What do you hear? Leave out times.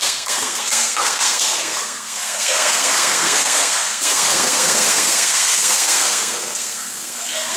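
A person plunging into an indoor swimming pool.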